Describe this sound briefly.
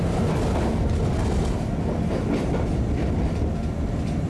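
Charleroi light-metro car running, heard from inside the car.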